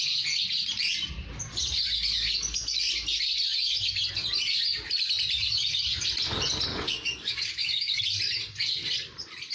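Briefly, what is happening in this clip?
Lovebirds chattering.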